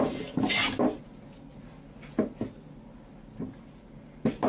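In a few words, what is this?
hand plane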